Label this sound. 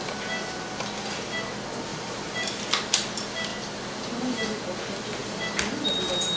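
patient monitor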